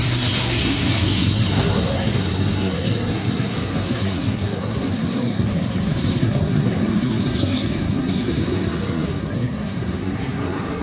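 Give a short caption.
A train's cars rolling past with a steady rumble of wheels on rail and high-pitched wheel squeal that comes and goes.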